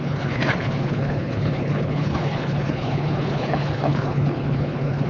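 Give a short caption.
Titan-swapped Nissan Xterra's V8 engine pulling at low revs as the truck crawls up a steep, sandy climb.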